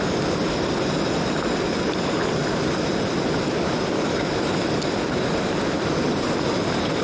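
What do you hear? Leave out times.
A mountain stream rushing over rocks, a steady even water noise without pauses.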